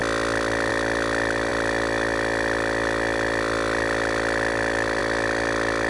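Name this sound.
tyre inflator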